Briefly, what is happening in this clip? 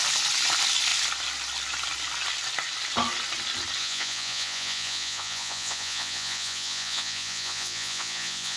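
Onion and green capsicum pieces frying in hot oil in a pan.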